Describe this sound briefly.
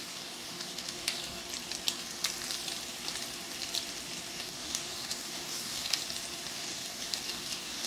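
Breaded channel catfish pieces deep-frying in hot oil in a skillet: a steady sizzle with frequent sharp pops and crackles, growing slightly louder as more pieces go into the pan.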